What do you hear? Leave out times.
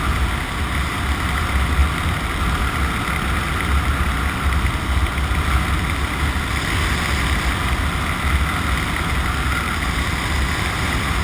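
Wind rushing over the microphone of a helmet-mounted camera during a parachute descent under canopy: a steady rumbling rush with a faint wavering whistle that comes and goes.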